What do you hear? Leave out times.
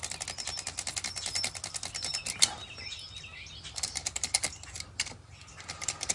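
Utility knife blade cutting the ends of rubber tire-plug strings flush with a tractor tire, a faint, rapid run of small clicks and scrapes.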